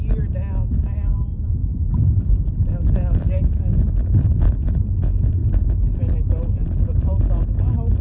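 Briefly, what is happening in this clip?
Steady low rumble of a car being driven, heard from inside the cabin: road and engine noise. A voice comes in faintly now and then.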